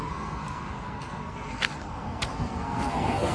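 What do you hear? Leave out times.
Cars passing on a city street: two swells of tyre and engine noise.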